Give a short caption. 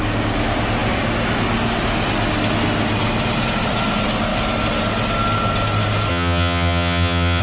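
John Deere tractor's diesel engine running steadily under load, working forage-harvesting equipment, with a strong low hum.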